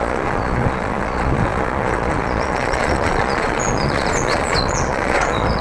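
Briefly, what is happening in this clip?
Steady rolling noise of a bicycle ridden along an unpaved dirt path: tyres on the surface and wind over the camera microphone, with small knocks from bumps.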